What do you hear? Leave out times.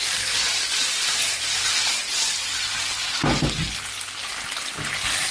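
Beef pieces on toothpicks sizzling in hot oil in a wok while being stirred and turned with a wooden spatula, with a few sharp knocks of the spatula.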